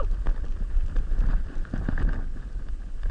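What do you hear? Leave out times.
Mountain bike ride on a rough dirt trail heard from a camera on the bike or rider: steady wind rumble on the microphone with constant rattling and knocking from the bike over stones and ruts.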